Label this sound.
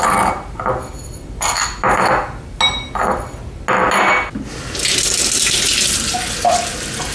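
spoon and bowl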